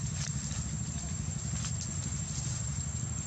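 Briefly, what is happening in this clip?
A steady low rumble runs throughout, with a continuous thin high-pitched insect drone over it and a few faint scattered clicks.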